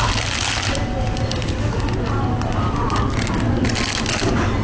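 Plastic bread bag crinkling in short bursts of crackle as a wrapped baguette is handled, over a steady low hum of store background.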